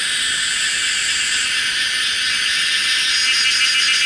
Shuishang Ln., 桃米里, 南投縣 - Cicadas
Faced woods, Cicadas called
Zoom H2n MS+XY